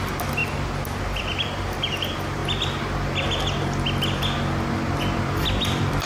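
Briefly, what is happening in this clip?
Ducklings peeping: faint short peeps repeating irregularly.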